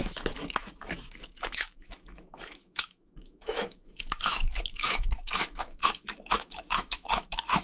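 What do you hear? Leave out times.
Close-miked chewing of crunchy fried food: a dense, irregular run of crisp crunches as the batter breaks between the teeth.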